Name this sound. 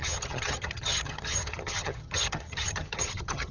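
ratchet wrench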